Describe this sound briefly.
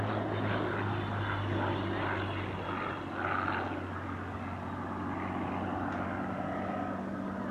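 Supermarine Spitfire's V12 piston engine droning through a display pass.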